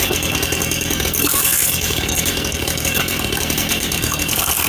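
A small engine running steadily at idle, with a fast, even pulse. Two brief scraping sounds come in, about one and a half seconds in and again near the end.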